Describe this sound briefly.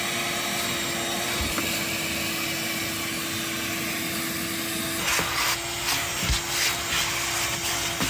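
A low rumble.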